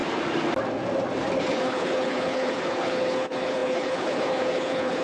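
Brill Model 75 railcar under way: steady running noise of the railcar with a steady hum. About a second in the sound changes to a smoother, higher-pitched drone, as heard from inside the driving cab.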